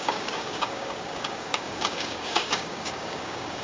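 Tarot cards being drawn from the deck and laid down on a cloth-covered table: a few faint, irregular flicks and taps of card stock.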